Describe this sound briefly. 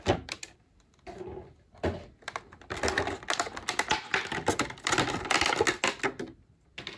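Cardboard window box being opened and its clear plastic insert handled: crinkling plastic and scraping cardboard with many small rapid clicks.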